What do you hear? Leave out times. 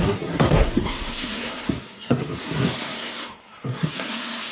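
Loose plastic wrap rustling and a cardboard printer box being handled and turned on a countertop, with a few soft knocks of the box against the counter.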